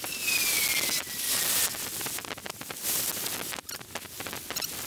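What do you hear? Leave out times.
Footsteps crunching and clicking on stones and gravel while crossing a shallow rocky creek, irregular and close, with the creek's rippling water behind them.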